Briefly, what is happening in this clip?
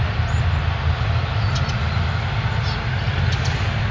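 Claas Lexion combine harvester running steadily as it works across a grain field, a continuous low diesel engine drone with machinery noise over it. Faint high chirps sound above it now and then.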